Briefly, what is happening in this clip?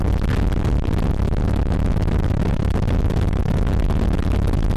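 Steady, very loud engine and airflow noise inside a small aircraft's cabin in low-level flight, loud enough to overload the recording.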